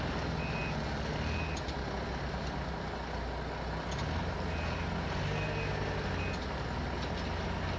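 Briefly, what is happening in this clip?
Heavy diesel engines of a semi truck and a wheel loader running.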